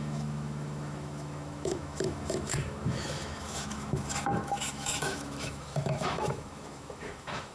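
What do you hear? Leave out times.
Marking knife and small metal square clicking and tapping against each other and a softwood beam as knife lines are squared across.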